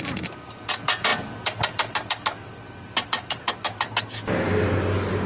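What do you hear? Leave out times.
Welding torch crackling as a steel patch is welded onto a van's rusted lower body panel.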